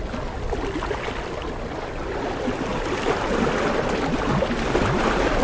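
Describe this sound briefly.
Small sea waves lapping and washing against the waterfront.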